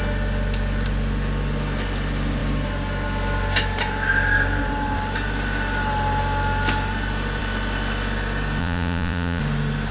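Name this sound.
tractor engine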